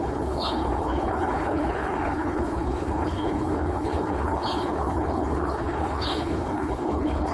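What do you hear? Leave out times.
Small birds chirping.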